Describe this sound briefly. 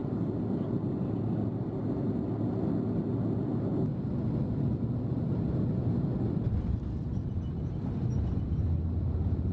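Steady rumble of engines and airflow in the cabin of an Airbus A330-300 on approach.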